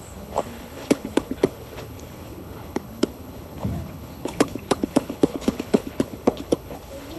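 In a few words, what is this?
tongue clicks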